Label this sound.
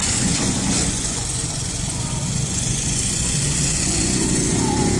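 motorcycle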